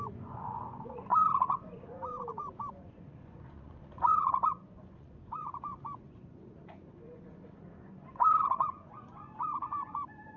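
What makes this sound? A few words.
zebra dove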